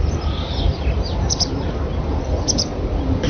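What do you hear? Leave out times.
Outdoor ambience.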